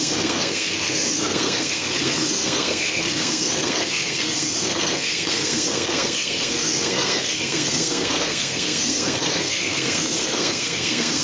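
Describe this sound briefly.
Automatic facial sheet mask folding and bagging machine running, its pneumatic and servo mechanisms cycling with a steady mechanical clatter and hiss that pulses in an even rhythm.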